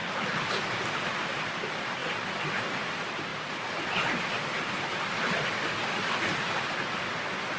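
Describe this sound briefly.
Steady rain and wind, an even hiss that holds at one level throughout.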